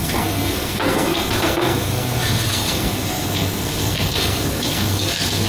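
Tap water running steadily into a hand basin while hands are washed under it, with a couple of louder splashes about a half and one and a half seconds in.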